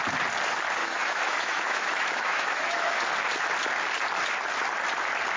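Audience applauding steadily: dense, sustained clapping from many hands.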